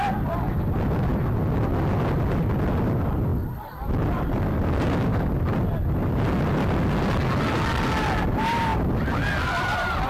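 Wind buffeting the camera's microphone: a loud, rough rumble that drops away briefly about three and a half seconds in. Distant shouting comes through faintly near the end.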